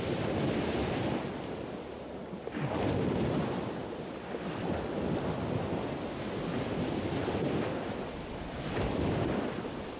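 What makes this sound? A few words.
sea waves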